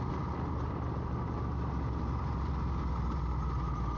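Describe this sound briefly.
Motorcycle engine running steadily, its pitch shifting only a little with no hard revving.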